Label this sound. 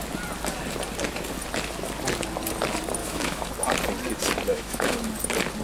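footsteps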